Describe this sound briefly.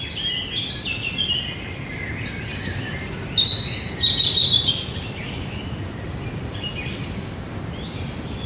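Songbirds chirping and singing: many short, high calls and trills overlapping, swelling into louder spells and dropping back several times.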